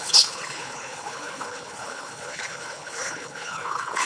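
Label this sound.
macaque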